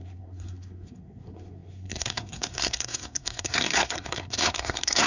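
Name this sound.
booster pack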